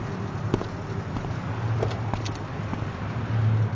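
Low hum of a car engine running, swelling twice, under a steady hiss, with a few faint scattered clicks.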